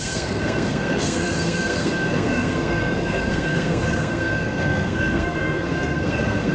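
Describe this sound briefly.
Union Pacific double-stack intermodal train cars rolling past steadily, their wheels clattering over the rails, while the grade-crossing warning bells ring continuously.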